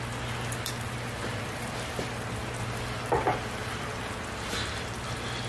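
Sautéed celery, onion and green pepper sizzling steadily in an enamelled pot as crushed tomatoes are poured in and spread. A sharp click about half a second in and a couple of knocks about three seconds in.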